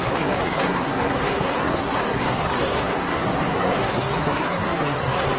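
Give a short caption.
Small battery-powered DC gear motor driving a cardboard conveyor belt, with buckwheat grains rattling off the belt into a cardboard hopper, running steadily.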